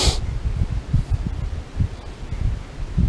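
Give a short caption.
Wind buffeting the microphone in an uneven low rumble.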